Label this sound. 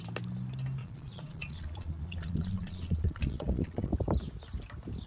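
water pouring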